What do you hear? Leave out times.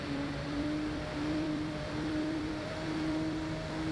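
Electric motor and propeller of an FPV model aircraft running at steady throttle.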